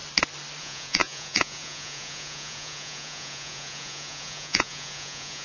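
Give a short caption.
Computer mouse clicking.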